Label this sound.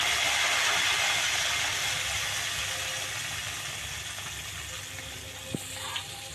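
sizzling oil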